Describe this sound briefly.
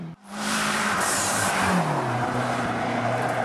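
Competition cars climbing a slalom hill-climb course at full throttle, heard in three separate passes joined by abrupt edits. Each engine runs at high revs, with sudden drops in pitch at the gear changes.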